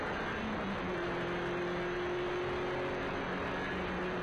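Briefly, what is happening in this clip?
Race car engine heard from inside the cockpit, running hard under acceleration.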